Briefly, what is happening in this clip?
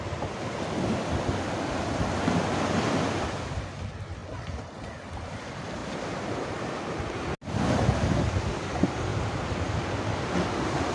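Sea waves washing onto a sandy beach, mixed with wind blowing on the microphone.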